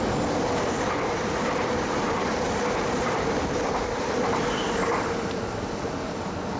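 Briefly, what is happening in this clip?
Trains running through a metro station.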